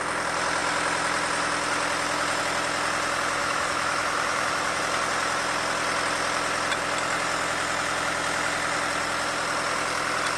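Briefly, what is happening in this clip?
Engine of a truck-mounted cable tool drill rig idling steadily.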